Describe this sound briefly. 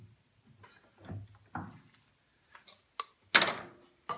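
A series of knocks and thunks as a wooden board and the table saw fence are handled on the saw table.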